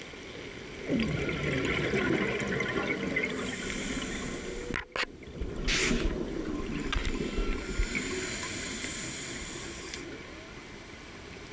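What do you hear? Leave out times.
Scuba diver breathing through a regulator underwater, heard through the camera housing.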